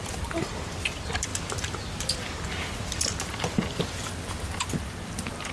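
A baby monkey eating soft fruit from a person's palm: small wet chewing and lip-smacking clicks, with a couple of louder clicks about three and a half and four and a half seconds in.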